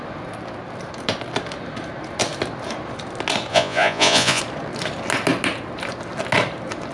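Kitchen shears cutting through crisp roast duck skin and bone: a string of irregular crunchy snips and cracks that begins about a second in.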